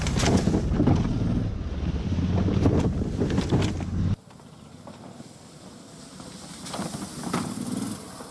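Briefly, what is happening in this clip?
Golf cart driving over rough, leaf-covered ground: a loud, steady rumble of the running cart with scattered knocks and rattles as it bumps along.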